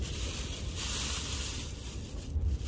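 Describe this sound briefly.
Plastic rustling and crinkling close to the microphone.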